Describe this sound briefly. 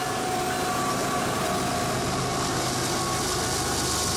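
CSX diesel freight locomotives passing close by at speed, with a steady engine rumble and rolling wheel noise.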